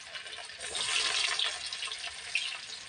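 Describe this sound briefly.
Onion pieces sizzling and crackling in hot oil with cumin seeds in a metal kadhai.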